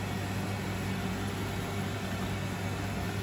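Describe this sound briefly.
Steady hum of a gas stove burner and kitchen ventilation under a saucepan of sauce coming to the boil.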